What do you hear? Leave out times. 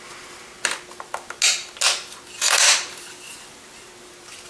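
Steel and polymer parts of a D54P-N, an MP5-type 9mm pistol, clicking and clacking as it is put together by hand, with the trigger group fitted to the receiver and a magazine seated.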